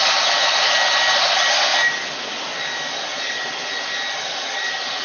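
Hair dryer blowing to dry wet spots in fresh chalk paint, a steady rush of air with a high whine over it. About one and a half seconds in it turns noticeably quieter and carries on steady.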